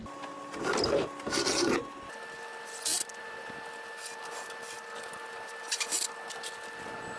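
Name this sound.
wood handling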